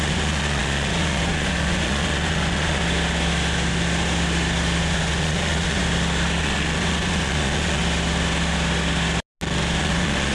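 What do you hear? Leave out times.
Light aircraft's piston engine and propeller droning steadily in cruise, with a constant low hum under a broad hiss.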